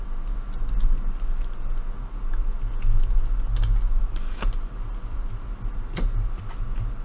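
Hard plastic toy parts from a Final Faction Arrow ATV kit clicking and rattling as the roll-cage pieces are handled and pressed together: scattered sharp clicks, the loudest two about four and a half and six seconds in, over a steady low hum.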